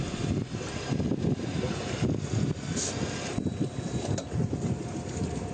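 Wind buffeting the microphone on a boat at sea, with a steady low hum underneath.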